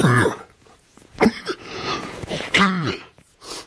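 A man coughing into his hand: four coughs about a second apart, the last one weaker.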